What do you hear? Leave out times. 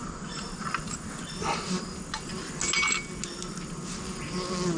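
Insects buzzing steadily, with sharp cracks and knocks: a few single ones.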